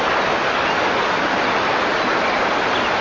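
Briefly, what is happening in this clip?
Mountain creek water flowing: a soft, steady rush with small scattered splashes.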